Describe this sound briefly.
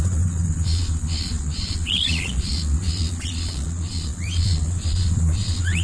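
Javan mynas calling with short, scattered chirps over a steady high insect drone.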